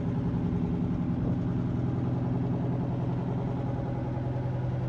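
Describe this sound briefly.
Blue Bird Wanderlodge motorhome's engine idling steadily, a deep even running note.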